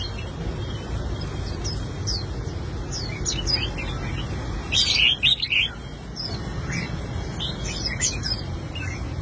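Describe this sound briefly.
Caged songbirds chirping and twittering in quick, high, overlapping phrases throughout, with a steady low rumble underneath.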